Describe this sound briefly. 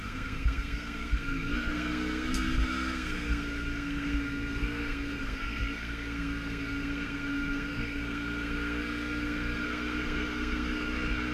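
Quad bike (ATV) engine heard from on the machine.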